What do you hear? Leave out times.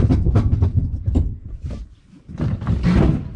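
Irregular knocks and bumps against a small fibreglass boat hull as someone climbs down into its cockpit and handles the human-powered fin-drive mechanism, over a steady low rumble.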